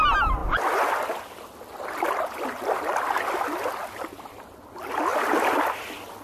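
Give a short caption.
Gulls calling.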